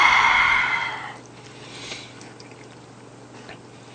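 A man's loud, breathy 'haaa' exhale, which fades out after about a second and a half: the reaction to the burn of a shot of 50% kaoliang liquor. A faint tap follows, over a low steady hum.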